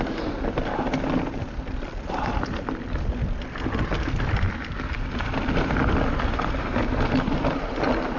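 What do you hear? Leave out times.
Mountain bike ridden over a rough, stony trail: tyres rolling on rock and loose stones, the bike rattling and knocking over the bumps, with low rumble on the microphone.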